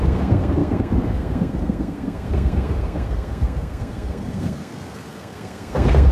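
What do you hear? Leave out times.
Heavy rain with rolling thunder.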